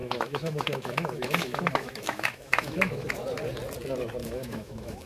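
A few people clapping unevenly for about three and a half seconds, over a crowd chatting.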